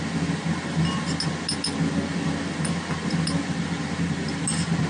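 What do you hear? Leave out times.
Kitchenware being handled: about a dozen light, sharp clinks and taps at irregular intervals, over a steady low hum.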